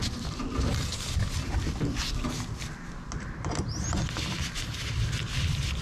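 Light clicking and scraping of Honda CT90 clutch parts being fitted together by hand in rubber gloves, with two sharper metal clicks, about one and a half seconds in and about four seconds in, and a short rising squeak just before the second.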